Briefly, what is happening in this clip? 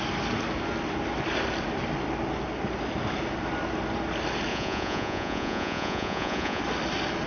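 Steady low hum of a ship's engine carried across open harbour water, under wind buffeting the microphone and the wash of water.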